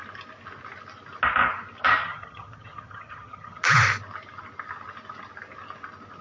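Beaten egg frying softly in hot oil in a non-stick wok as it sets, with three sharp clinks of dishes or utensils, the last and loudest about three and a half seconds in.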